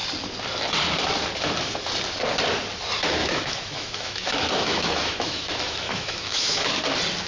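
Two gloved boxers sparring on a wooden ring floor: irregular thuds of punches and scuffs of shuffling feet, several of them sharp.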